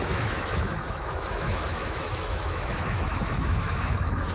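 Ford 7.3 Powerstroke V8 turbo-diesel idling steadily.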